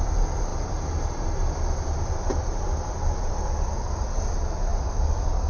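Steady hiss of air-conditioning airflow in a Boeing 777-200 flight deck, over a low rumble.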